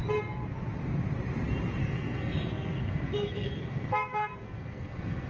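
Vehicle horns honking in short blasts over steady road-traffic rumble, the loudest a double honk about three and a half seconds in.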